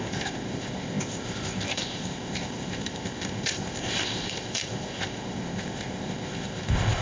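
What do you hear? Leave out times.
Dry timber being split and snapped apart by hand into kindling: a few sharp cracks.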